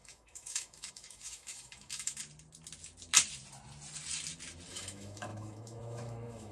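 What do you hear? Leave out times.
Garlic cloves being peeled by hand over a wooden cutting board: scattered light papery crackles and clicks.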